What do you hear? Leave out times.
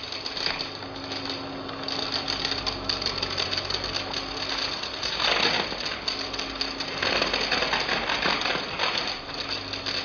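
Shark upright vacuum cleaner running over carpet, its motor humming under a crackle and crunch of debris being sucked up, with the sound swelling as the head is pushed back and forth.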